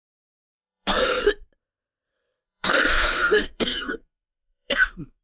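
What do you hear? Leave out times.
A person's wet, productive cough: short harsh bursts in several bouts, some doubled, with dead silence between them. The cough is bringing something up from the airways.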